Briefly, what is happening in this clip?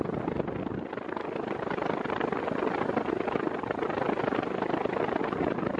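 Arno Ultra Silence Force 40 cm (VU40) fan running, its strong airflow of about 43 km/h rushing steadily past the anemometer in front of its grille.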